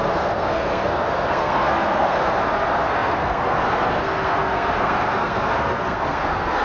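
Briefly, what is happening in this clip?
Steady rush of heavy motorway traffic.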